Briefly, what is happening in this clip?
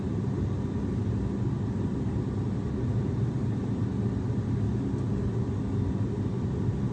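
Cabin drone of an ATR twin-turboprop airliner in flight on its descent, heard inside the cabin: a loud, steady low hum with a faint steady whine above it.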